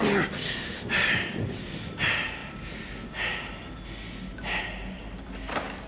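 A man breathing hard in gasps, about one a second, the first with a short voiced moan.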